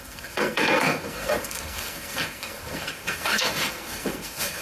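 Shoppers handling goods in a second-hand shop: a quick run of sharp knocks and clatters about half a second in, then scattered lighter knocks and rustling.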